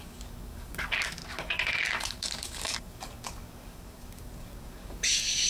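Small plastic toy capsule being worked open in the hands: a quick cluster of sharp plastic clicks and rattles about a second in, lasting about two seconds, then a few single clicks. A hissy rustle starts near the end.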